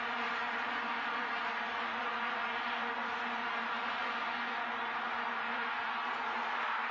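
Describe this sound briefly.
Stadium crowd droning on vuvuzelas.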